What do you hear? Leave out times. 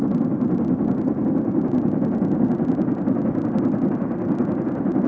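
Southern Railway King Arthur class 4-6-0 steam locomotive No. 777 working hard uphill with a train.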